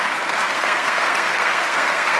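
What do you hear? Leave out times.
Large audience applauding.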